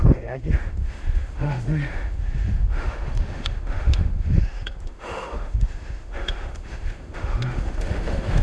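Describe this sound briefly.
Mountain bike riding over a bumpy dirt trail: a continuous rattle and knocking of the bike with tyre noise, under a steady low rumble of wind on the camera microphone.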